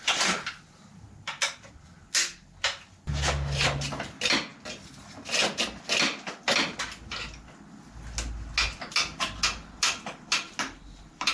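Irregular sharp metallic clicks and knocks, often several a second, from a tool working the clamp of a child-seat mounting on a bicycle's seat post, with two dull low thumps about three and eight seconds in.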